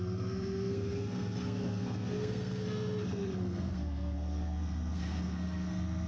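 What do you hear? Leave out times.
City bus engine and drivetrain heard from inside the passenger cabin.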